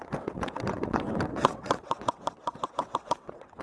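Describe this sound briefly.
Paintball markers firing.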